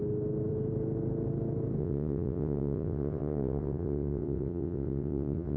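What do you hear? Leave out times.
Motorcycle engine heard onboard while riding.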